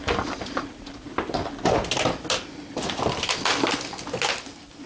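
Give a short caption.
Footsteps crunching over broken plaster and rubble on a floor.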